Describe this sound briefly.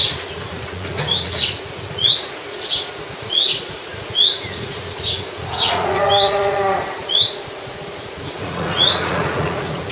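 Outdoor animal sounds.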